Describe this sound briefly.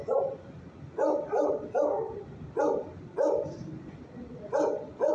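Shelter dogs barking over and over in the kennels, short barks coming thick and often overlapping.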